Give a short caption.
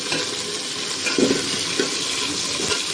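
Cauliflower florets sizzling in hot oil in an aluminium pot as they are sautéed for pulao, a steady hiss.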